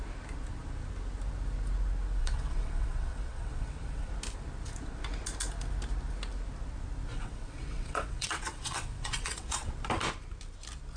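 Small clicks and taps of hands handling a laptop drive, its caddy and screws, in a quick run in the second half, the loudest about ten seconds in.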